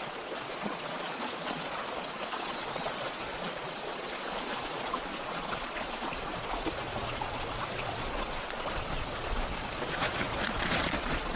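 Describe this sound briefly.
Sea waves washing on a shore.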